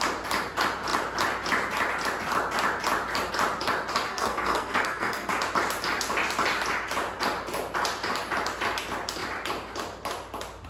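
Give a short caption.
Theatre audience applauding during the curtain call.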